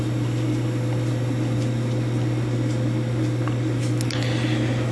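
Steady low machine hum, with a few light clicks about four seconds in and near the end as a brass clock wheel is handled.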